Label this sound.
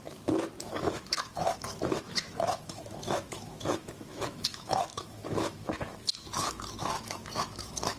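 chewing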